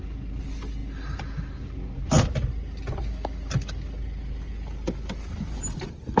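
Steady low hum of a car heard from inside the cabin, with a few sharp clicks and knocks, the loudest about two seconds in.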